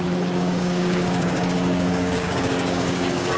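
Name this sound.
crowd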